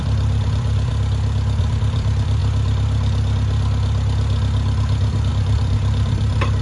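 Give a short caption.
Old farm tractor's engine idling steadily with a deep, even running note.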